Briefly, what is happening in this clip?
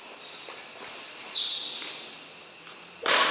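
Badminton rally on an indoor court.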